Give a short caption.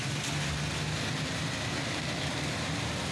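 Motorcycle engine running as it rides toward the listener on a wet street, heard as a low wavering hum over a steady hiss.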